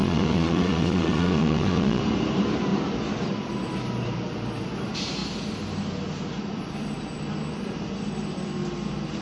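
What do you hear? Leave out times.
Interior sound of a 2010 MAN Lion's Classic city bus underway, its MAN E2876 CNG engine running with a steady drone.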